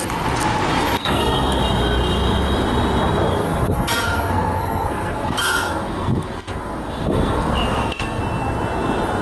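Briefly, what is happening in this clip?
Steady rumble of street traffic and running vehicles.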